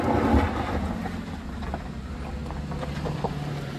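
Suzuki APV minivan's engine pulling under load as it climbs a steep, broken gravel slope and passes close by, with a steady low engine hum and a few sharp clicks.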